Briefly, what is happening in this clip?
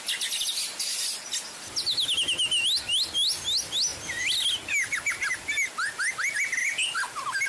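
White-rumped shama (murai batu) singing loud, varied phrases of whistles, pitch glides and rapid trills, in runs with short pauses between them, over a steady hiss of rain.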